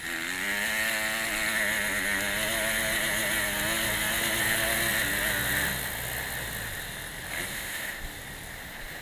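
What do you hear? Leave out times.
Motocross dirt bike engine revving up and holding high revs, with wind rushing over the helmet-camera microphone.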